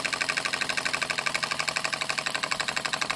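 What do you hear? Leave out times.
Cyldon 13/2 toy steam engine running steadily on steam, with a rapid, even beat.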